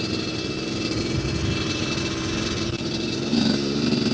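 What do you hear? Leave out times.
GPXMoto TSE250R dirt bike engine running steadily while riding, over wind and tyre noise on gravel.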